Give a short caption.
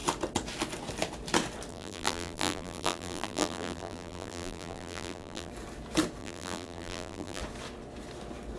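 A cardboard box being opened by hand: irregular sharp clicks and crackles of cardboard and packing being handled.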